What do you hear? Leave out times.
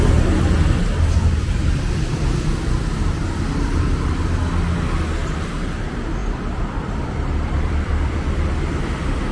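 Road traffic passing on a city road.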